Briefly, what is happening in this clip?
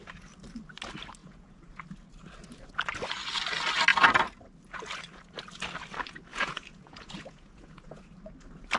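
Water sloshing and splashing in irregular bursts.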